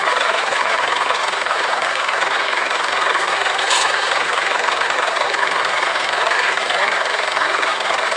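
Diesel tractor engines running steadily at idle, with a single brief clink about four seconds in.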